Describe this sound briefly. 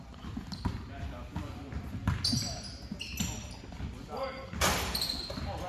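Basketball bouncing and dribbling on a hardwood gym floor during play, a string of knocks, with short high squeaks from basketball shoes on the court and indistinct players' voices, in the echo of a large gym.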